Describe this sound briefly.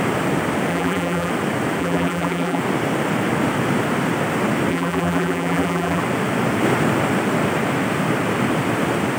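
Flowing river water: a steady, unbroken rush.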